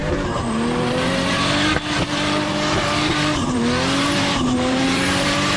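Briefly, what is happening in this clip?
Turbocharged Ford Barra inline-six in a Nissan Patrol 4x4 driving on soft sand, its pitch rising and falling several times as the throttle and gears change, with a rushing noise above it.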